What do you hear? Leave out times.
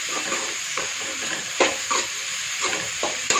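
Grated cabbage and carrot sizzling in hot oil with onions in a pan.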